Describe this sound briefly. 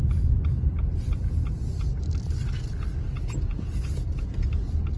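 Car driving along a snow-covered street, heard from inside the car.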